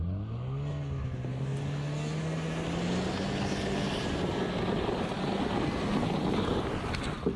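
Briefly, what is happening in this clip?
Snowmobile engine accelerating while towing a sled.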